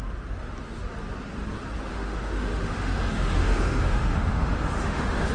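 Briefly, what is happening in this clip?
A car passing by.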